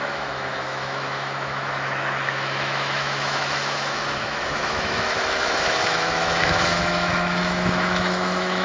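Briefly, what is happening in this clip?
HDX T9.8 BMS two-stroke outboard motor on a small inflatable boat, running under way with a steady engine drone.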